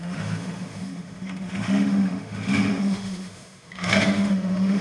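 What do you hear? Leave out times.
1994 Jeep Grand Cherokee's engine pulling the lifted SUV slowly over rocks.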